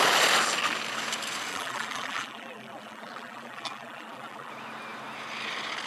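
Skis carving across hard snow as a skier passes close by: a brief loud hissing scrape that swells and dies away within the first second, followed by quieter outdoor background with a steady low hum.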